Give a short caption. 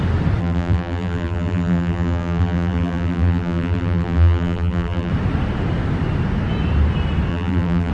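Steady rumble of city road traffic, with a few faint, brief high tones above it.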